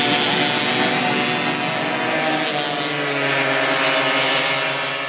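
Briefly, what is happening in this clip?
Several racing kart engines running together, their engine notes overlapping as the karts pull away down the track.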